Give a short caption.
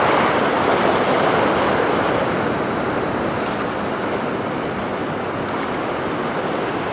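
Rough surf and wind-driven chop washing and breaking through an inlet, with wind buffeting the microphone.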